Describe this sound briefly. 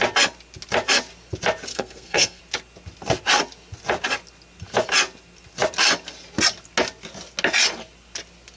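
Kitchen knife chopping squid into strips on a plastic cutting board.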